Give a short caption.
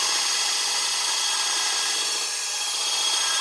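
Benchtop pillar drill running with a forstner bit boring holes into an oak blank.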